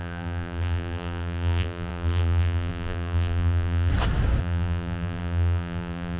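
Steady low outdoor rumble, with a few faint, irregular crunches of footsteps on a gravel path.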